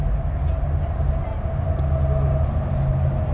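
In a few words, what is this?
softball bat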